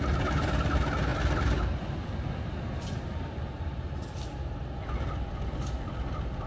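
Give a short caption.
CC 203 diesel-electric locomotive's V12 diesel engine running at idle.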